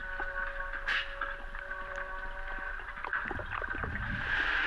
Listening arriving boat through underwater microphone